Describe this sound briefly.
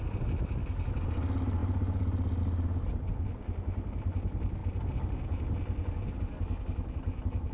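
Motorcycle engine running while riding at low speed, its note rising and falling several times with the throttle.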